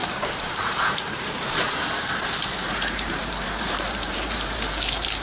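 Garden hose on a light spray showering water onto paver stones, a steady hiss of falling drops pattering on the wet surface. The water is wetting polymeric sand in the joints to set it.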